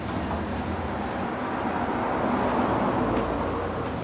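Rushing noise of a passing vehicle, swelling to a peak about three seconds in and then easing off.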